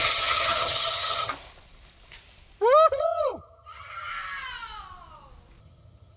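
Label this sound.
metal slide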